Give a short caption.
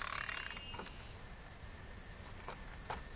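Steady high-pitched drone of insects in riverside forest.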